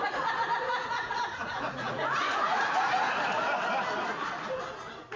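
Audience laughing loudly, with many voices at once, swelling in the middle and dying away near the end.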